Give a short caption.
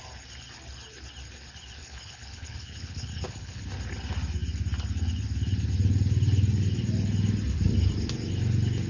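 Crickets chirping steadily.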